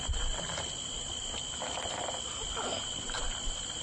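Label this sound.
camping stove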